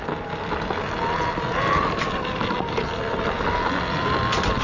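Talaria Sting electric dirt bike being ridden over a dirt track: a faint steady motor whine from about a second in, over tyre and wind noise. Several knocks near the end.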